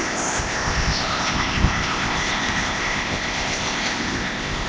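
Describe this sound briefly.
Battery-powered plastic toy trains running on plastic track, a steady whirring rattle of their small motors and wheels.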